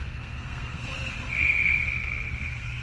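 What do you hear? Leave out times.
Ice hockey play close to the goal: skates scraping on the ice and sticks clacking, over a steady low hum.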